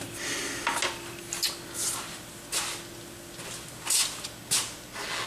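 Hands rummaging through small parts and packets on a workbench. It is an irregular run of light rustles and sharp little clicks as things are picked up and moved about while he searches for replacement turntable lamps.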